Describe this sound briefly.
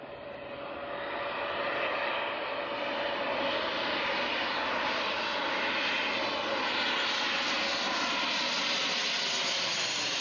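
Twin-engine airliner on final approach flying low overhead.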